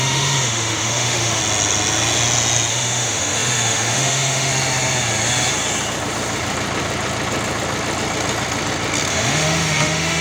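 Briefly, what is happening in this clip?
Stihl MS 661 two-stroke chainsaw cutting into a poplar trunk at high revs, its engine pitch sagging as the chain bites and picking up again as it frees.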